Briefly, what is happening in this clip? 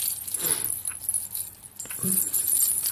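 Resin pendant charms on metal rings, with small beads and little bells, clinking and jingling in the hands as a bunch of them is picked up. The sound is a scatter of light metallic clicks.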